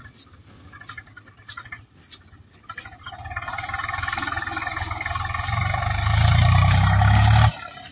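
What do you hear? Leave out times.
Swaraj tractor's diesel engine running as the tractor drives up and over paddy-field embankments.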